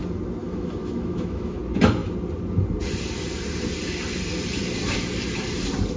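Two light knocks, then a kitchen tap running in a steady hiss that starts abruptly about two and a half seconds in and stops about three seconds later.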